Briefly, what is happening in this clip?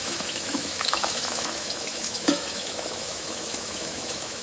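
Chunks of chicken and potato deep-frying in hot oil in a cast-iron kazan: a steady bubbling hiss.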